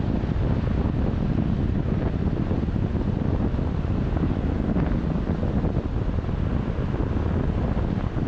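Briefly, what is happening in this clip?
Wind buffeting the microphone: a steady, low rushing rumble with no distinct events.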